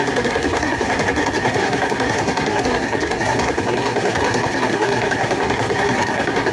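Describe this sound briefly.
Mechanical sewing machine running steadily with an even, rapid stitching rhythm, sewing a close zigzag up the side of a buttonhole under a buttonhole foot.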